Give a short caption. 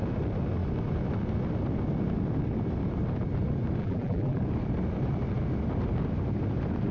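Motorcycle under way: a Suzuki Intruder Classic 400's V-twin engine running steadily, mixed with wind noise on the microphone.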